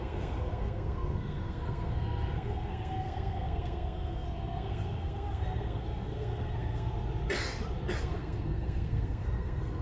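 Dubai Metro train heard from inside the car while running between stations: a steady low rumble of wheels on rail with a faint electric motor whine that shifts slightly in pitch. About seven and a half seconds in come two short sharp noises, half a second apart.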